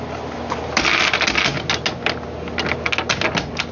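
A hand working a black metal barrel-bolt latch on a wooden door: a quick, irregular run of sharp metallic clicks and rattles starting about a second in.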